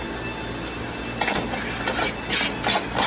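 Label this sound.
canning jar lid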